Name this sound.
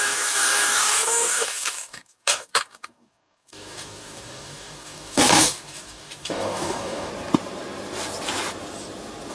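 angle grinder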